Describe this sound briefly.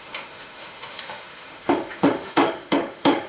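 Hammer striking steel at a truck drive shaft's U-joint and U-bolt.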